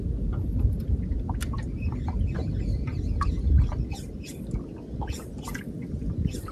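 Small waves lapping and slapping against a boat's hull in irregular light splashes, over a steady low rumble of wind on the microphone.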